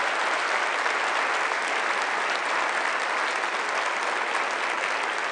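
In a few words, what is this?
applause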